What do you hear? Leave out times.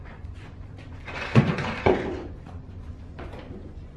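Kitchen cupboard doors and drawers being opened and shut.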